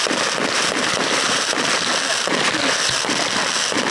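Aerial fireworks bursting overhead: many irregular sharp pops and bangs over a steady dense crackle.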